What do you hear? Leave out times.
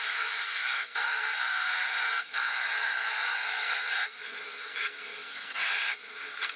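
Wood lathe turning a wooden spindle while a hand-held turning tool cuts grooves into it: a steady scraping hiss of the cut over the lathe's hum.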